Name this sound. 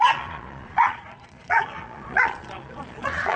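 dog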